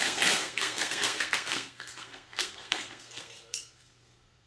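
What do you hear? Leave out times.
Plastic blind-bag wrapper crinkling and rustling loudly as it is torn open and handled.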